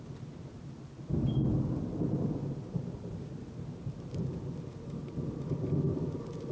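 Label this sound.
thunder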